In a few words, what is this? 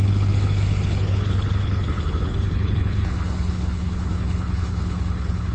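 boat engine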